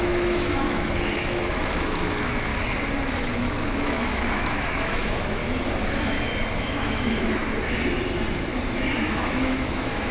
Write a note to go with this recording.
From the station platform to lobby, Escalator noise, Messages broadcast station, Out of the station to the station exit direction, Binaural recording, Zoom H6+ Soundman OKM II